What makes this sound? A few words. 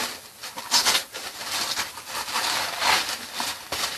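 paper wrapping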